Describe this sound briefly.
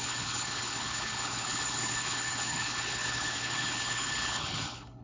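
Dyson Airwrap hair styler running: a steady rush of blown air with a faint high whine.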